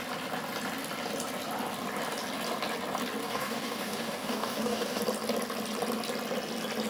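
Water pouring steadily in a thin stream into a plastic bowl: the hot cooling water being drained through a tube from the top pot of a metal still used to distil orange-blossom water, so that it can be refilled with cold water.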